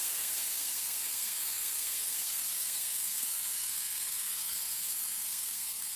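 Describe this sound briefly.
Raw mutton pieces sizzling in hot oil in an aluminium pressure cooker: a loud, steady hiss of spattering oil and steam that slowly dies down.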